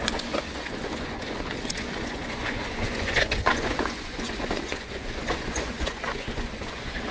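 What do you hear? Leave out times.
Wind buffeting an action camera's microphone while a Yeti SB100 mountain bike rolls down a dirt trail, with scattered knocks and rattles from the bike over rough ground.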